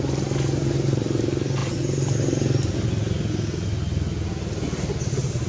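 Steady low engine hum with a few faint clicks.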